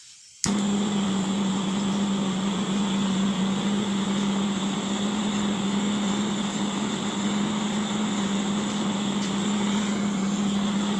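A machine motor switched on about half a second in, then running steadily with a strong low hum.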